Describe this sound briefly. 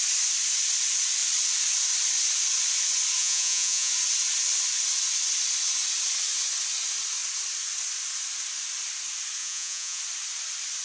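Model of a 200 series Shinkansen running along the track: a steady high-pitched hiss of its motor and wheels.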